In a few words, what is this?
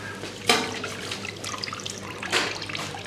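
pouring liquid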